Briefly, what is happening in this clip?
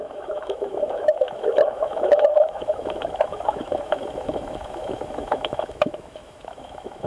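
Underwater sound picked up by a compact camera while snorkeling over a reef: a muffled, wavering water rumble and gurgle, with scattered sharp clicks throughout.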